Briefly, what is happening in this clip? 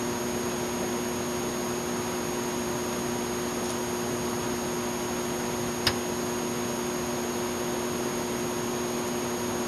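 Steady electrical hum with a few held tones over a faint hiss.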